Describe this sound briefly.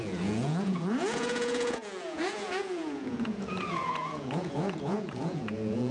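Stunt sportbike engine revving up and down over and over.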